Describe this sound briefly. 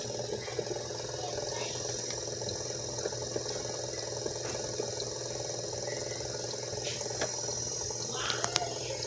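Steady room and TV hum.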